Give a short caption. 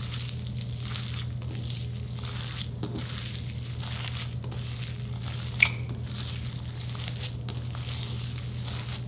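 Hands squishing, kneading and stretching crushed giant Orbeez water beads in clear slime: a steady run of small wet crackles and squelches over a steady low hum.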